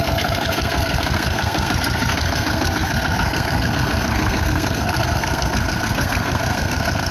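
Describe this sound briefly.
Single-cylinder diesel engine of a Kubota RT155 two-wheel walking tractor running steadily with a fast, even chugging while it works through flooded paddy mud.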